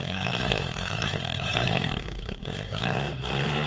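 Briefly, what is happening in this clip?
125cc pit bike engine heard from on board, revving up and down over and over as it is ridden hard along a trail.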